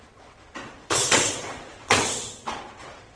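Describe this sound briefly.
Taekwondo sparring-drill strikes: gloved punches and kicks landing on a partner's raised gloves.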